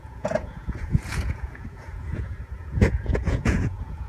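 Handling noise of a rubber RC truck tire and plastic wheel being turned over in the hands: irregular rustling and scrapes, with a cluster of sharper knocks about three seconds in.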